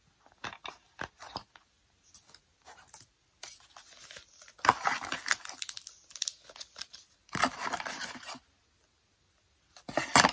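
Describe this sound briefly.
Paper packaging and tissue paper being handled: several bursts of rustling and crinkling, with a few faint taps before the rustling starts.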